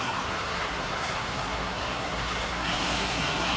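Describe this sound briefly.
Street traffic.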